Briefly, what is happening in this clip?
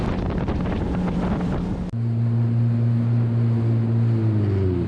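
Yamaha WaveRunner personal watercraft's four-stroke engine accelerating.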